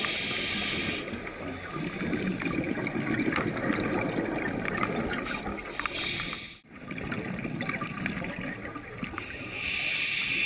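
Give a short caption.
Scuba diver breathing through a regulator underwater.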